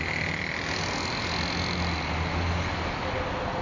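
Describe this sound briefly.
Road traffic on a wet multi-lane avenue: a steady hiss of tyres and engine hum.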